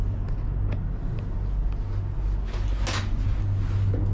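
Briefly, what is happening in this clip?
Steady low hum and rumble inside a moving cable car gondola as it travels along its cable.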